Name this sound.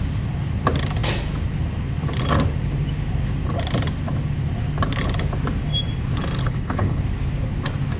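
ratchet wrench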